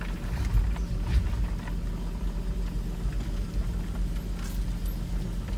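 VW T4 van driving slowly along a rough dirt track, heard from inside the cabin: a steady low engine and road rumble with a few knocks and rattles, the loudest about a second in.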